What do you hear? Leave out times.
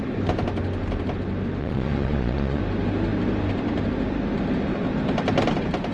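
Heavy diesel vehicles running on a highway: steady engine notes that change pitch in steps, over continuous road noise with a rapid rattling clatter.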